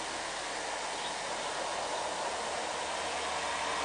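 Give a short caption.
Steady rushing noise of heavily loaded trucks passing on a road.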